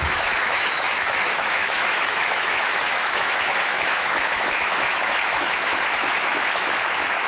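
Studio audience applauding, a steady even clapping throughout.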